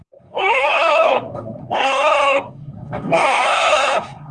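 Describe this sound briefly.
Country rooster giving a series of loud, harsh calls.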